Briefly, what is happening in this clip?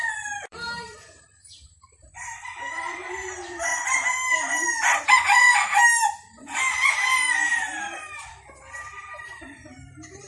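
Gamecock roosters crowing, one crow after another with short gaps between them.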